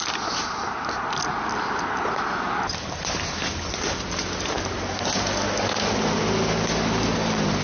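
Footsteps pushing through brush and undergrowth, with scattered sharp cracks of twigs and stems. In the second half a low, steady engine hum builds, like a vehicle approaching on the nearby road.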